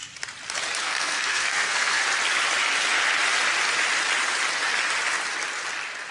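Audience applauding, building up over the first second and dying away near the end.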